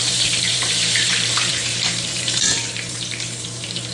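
Breaded winter trout fillets frying in hot oil in a cast-iron skillet: a steady sizzle with small crackles that eases a little after about three seconds. A sharp click about two and a half seconds in.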